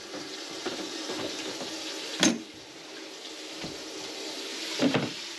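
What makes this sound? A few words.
faucet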